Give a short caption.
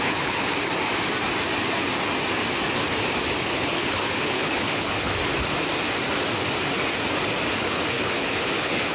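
Water rushing steadily through a dam's open spillway gate and pouring onto the rocky riverbed below.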